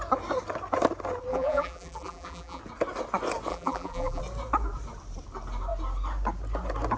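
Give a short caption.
Laying hens clucking and calling in short bursts, with frequent light clicks and knocks close by as eggs are set into an egg crate.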